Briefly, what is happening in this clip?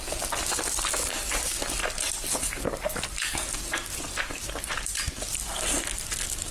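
Close-miked eating: biting and chewing saucy braised chicken wings held in the fingers, with many irregular wet mouth clicks and smacks.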